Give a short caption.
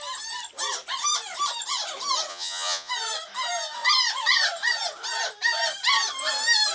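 A litter of beagle puppies whining and squealing together, many short high-pitched calls overlapping without a break.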